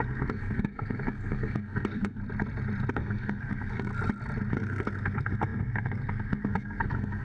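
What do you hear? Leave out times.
DN iceboat's steel runners rumbling over the ice with the hull vibrating.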